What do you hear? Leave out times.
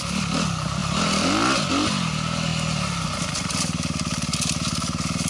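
Dirt bike engine being ridden slowly, revving up and down in short blips.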